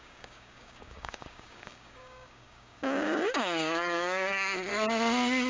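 A long, loud, buzzy fart starts suddenly about halfway through. Its pitch drops sharply, then recovers and wavers for over three seconds. Before it there is only quiet room noise with a couple of faint knocks.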